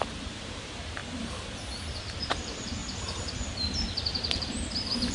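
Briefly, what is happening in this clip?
A small songbird singing a run of high chirping notes ending in a quick trill, over a steady low rumble of outdoor noise, with a few sharp clicks.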